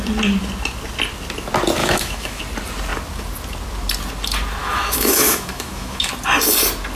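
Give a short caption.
Eating grilled oysters on the half shell.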